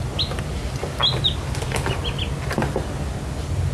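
Baby birds peeping: about five short, high cheeps that fall in pitch, with a few light taps in between.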